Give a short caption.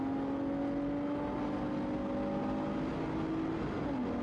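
BMW E36's 2.5-litre M50B25TU straight-six engine heard from inside the cabin at full throttle, with wind and tyre noise.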